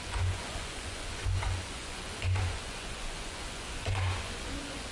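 About five scattered clicks, each with a dull thump, from a computer mouse being clicked and shifted on a desk.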